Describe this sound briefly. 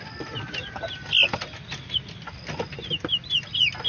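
Chickens clucking.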